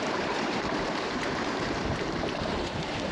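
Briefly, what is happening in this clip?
Wind blowing across the microphone: a steady rushing noise with gusty low rumbles.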